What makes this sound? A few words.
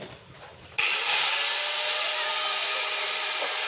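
angle grinder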